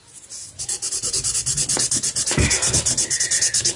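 Rapid back-and-forth rubbing on drawing paper, about six strokes a second, as graphite shading is blended in; it starts about a second in, with a couple of soft bumps on the paper midway.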